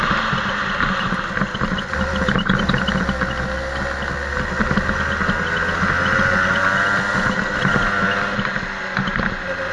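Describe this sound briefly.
Racing kart engine heard from onboard as the kart laps the circuit.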